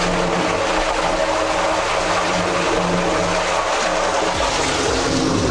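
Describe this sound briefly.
Spring water running steadily from the outlet inside a concrete spring-catchment chamber, a constant rush heard from above through the open manhole shaft.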